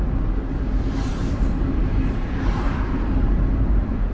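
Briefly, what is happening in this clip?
Steady low road and engine rumble of a car driving in city traffic, heard from the dashcam inside the car, with a few brief car-horn toots from surrounding traffic.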